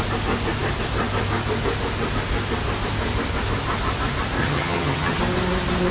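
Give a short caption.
Distant exhaust beats of the Brienz Rothorn Bahn's steam rack locomotive No. 2 working hard uphill: a rapid, steady chuffing over a low rumble.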